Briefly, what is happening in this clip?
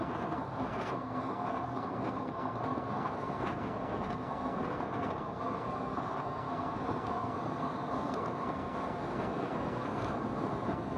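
Steady running noise of a moving vehicle with wind on the microphone: a constant hum that holds one pitch throughout over rushing noise, with a few light ticks.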